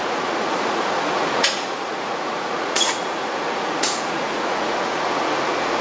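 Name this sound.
pneumatic cylinder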